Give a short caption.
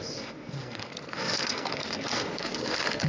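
Paper food wrapper crinkling and rustling as it is handled.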